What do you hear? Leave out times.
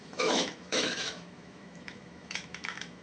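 A metal serving spoon scraping and clinking against a metal karahi and a ceramic plate as cooked potato and cauliflower are scooped out: a run of light taps and clicks.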